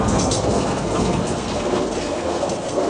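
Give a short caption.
Thunderstorm.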